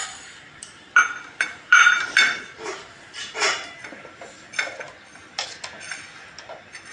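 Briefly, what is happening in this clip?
A metal spoon scraping thick ground chutney out of a mixer-grinder jar into a steel bowl: a run of irregular scrapes, taps and clinks of the spoon against the jar and the bowl.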